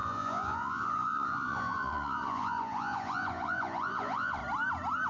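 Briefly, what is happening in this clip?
Fire engine sirens sounding together.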